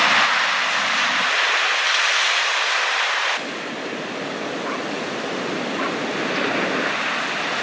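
Ocean surf: waves breaking and washing in as a steady rushing noise, with wind on the microphone. The sound drops abruptly and turns softer about three and a half seconds in.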